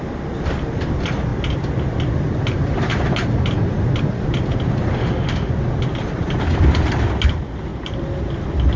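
Airbus A330 cockpit on the landing rollout: a steady heavy rumble from the runway and airframe, with the flight-deck fittings rattling and clicking throughout. The rumble swells about six and a half seconds in.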